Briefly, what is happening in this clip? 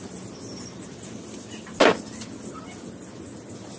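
Sparse handling sounds of wooden boards and a glue bottle.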